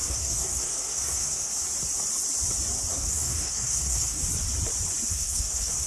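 Wind rumbling on the phone's microphone over a steady high hiss of outdoor ambience, with a few faint ticks.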